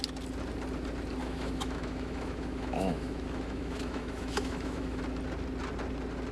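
Steady low hum of a pickup truck running at idle, heard inside the closed cab. A few faint light ticks are scattered through it, and there is a brief muffled sound about two and a half seconds in.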